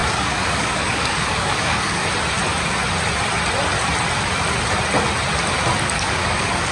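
Steady rainfall, an even hiss of rain on surfaces with no breaks.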